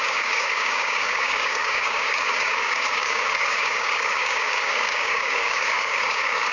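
A large crowd applauding: dense, steady clapping that keeps going without a break.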